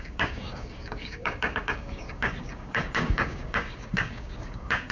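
Chalk writing on a blackboard: a string of short, sharp taps and scratches at an uneven pace as the letters are drawn.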